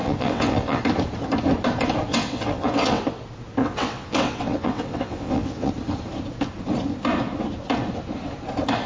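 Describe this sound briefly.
Screws being tightened into a metal mud flap bracket with a small hand tool: a rapid, irregular run of clicks and ticks of metal against metal.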